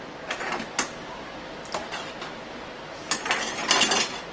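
A few light knocks and short clattery scrapes at a stainless-steel kitchen sink as tomatoes are handled, scattered irregularly over a steady background hiss.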